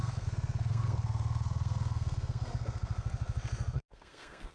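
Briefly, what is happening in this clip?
Yamaha motorcycle's single-cylinder engine running at low revs as the bike is ridden slowly over a rough dirt trail, steady throughout.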